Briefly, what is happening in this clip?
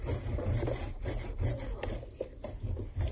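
Hands rubbing and scraping on the inside of a cardboard shoebox, with irregular small knocks and handling rumble.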